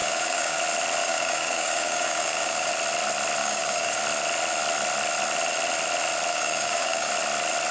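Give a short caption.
Small glow-fuel engine of a Tamiya TGX 1/8 nitro RC car running with a steady high-pitched whine.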